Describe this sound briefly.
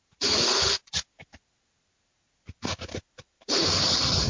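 Rough rustling and scraping noise on a handheld phone's microphone.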